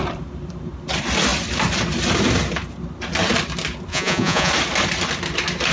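Frozen packages and plastic bags rustling, crinkling and clacking as they are shifted around in a pull-out freezer drawer, in two stretches with a short lull about halfway.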